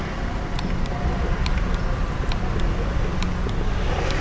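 Steady low outdoor rumble like street traffic, with scattered sharp ticks through it.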